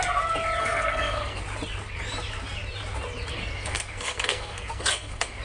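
Caged birds calling at a bird-market stall: a long drawn-out call in the first second and a half, then scattered chirps and sharp clicks and rattles from the cages.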